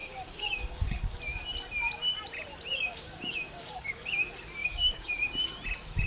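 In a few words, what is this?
birds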